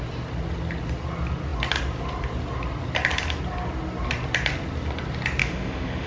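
A bar of soap being grated on a small stainless-steel hand grater: a handful of short, irregular scraping strokes from about two seconds in, over a steady low hum.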